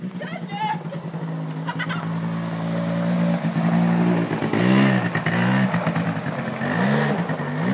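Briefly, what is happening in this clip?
A quad bike's engine running and growing louder.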